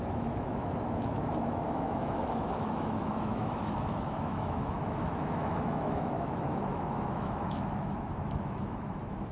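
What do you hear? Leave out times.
Road traffic: a continuous rush of passing vehicles that rises and falls as they go by.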